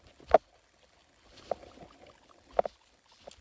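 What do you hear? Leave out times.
Guinea pigs moving about in the cage close to the camera: irregular knocks and bumps, about a dozen, with light rustling of the paper bedding between them.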